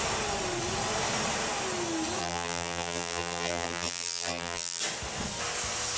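Hitachi 945BR wet-and-dry drum vacuum cleaner switched on and running, its motor fitted with freshly replaced carbon brushes: a loud, steady rush of air starting suddenly, with a wavering whistle that dips and recovers a few times.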